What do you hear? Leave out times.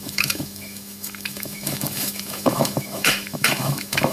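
Hands working through a tangle of motor-vehicle wiring: rustling wires and plastic connectors, with a few sharp clicks of a hand tool against the harness, over a faint steady hum.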